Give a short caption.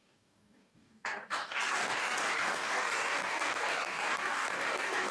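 A roomful of people applauding.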